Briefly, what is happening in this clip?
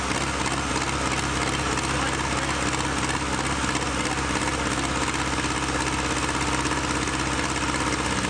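Small diesel engine of a mini tractor puller running after a cold start.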